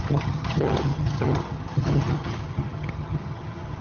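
Footsteps on a hard floor, several steps about half a second apart, growing fainter as the walker moves away.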